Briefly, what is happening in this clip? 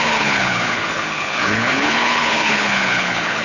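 A 2003 Mazda RX-8's twin-rotor Wankel rotary engine being revved.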